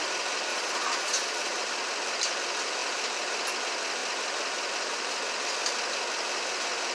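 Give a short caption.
A steady mechanical drone at an even level, with a few faint hum tones in it, broken by occasional light clicks and knocks.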